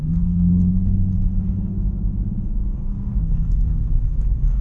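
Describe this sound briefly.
Nissan 350Z's V6 engine running at low speed, with road rumble heard inside the cabin.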